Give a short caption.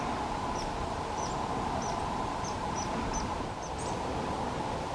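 Short, high-pitched chirps from a small animal, a dozen or more scattered irregularly, over a steady background hum.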